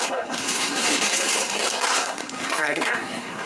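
Rustling and crinkling as a cloth bag and plastic-wrapped groceries are handled in a plastic shopping basket, in bursts near the start and again through the middle. A brief voice comes in near the end.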